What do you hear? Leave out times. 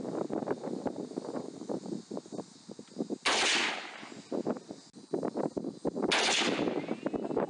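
AR-15 rifle firing single shots.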